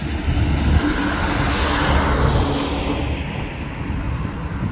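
A vehicle passing, its noise swelling to a peak about two seconds in and then fading, over a steady low rumble.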